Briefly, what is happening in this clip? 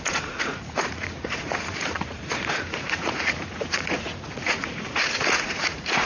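Footsteps crunching and rustling through dry fallen leaves and twigs, an irregular walking rhythm.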